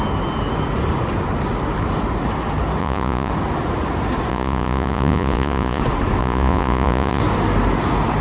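City street traffic: a steady low rumble of motor vehicles, with a heavy vehicle such as a bus or truck among them.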